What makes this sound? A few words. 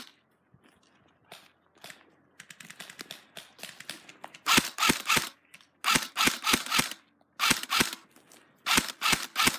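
airsoft gun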